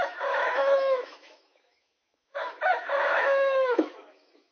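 Rooster crowing twice, each crow about two seconds long, the second ending in a falling note.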